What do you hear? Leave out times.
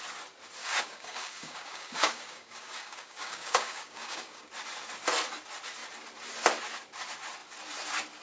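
Toilet paper being pulled off the roll and torn by hand.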